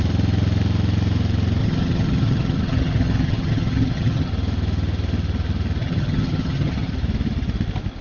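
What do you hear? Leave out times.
2023 Honda CL500 parallel-twin engine running through an Arrow aftermarket exhaust while riding.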